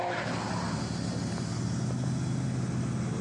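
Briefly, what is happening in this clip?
Drift cars' engines revving hard.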